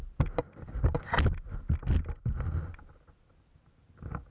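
Irregular thuds and knocks with rustling close to the microphone as a basketball is handled and moved around, several sharp hits in the first three seconds, then quieter.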